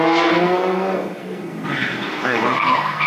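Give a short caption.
A car drifting: its engine revving hard in rising surges.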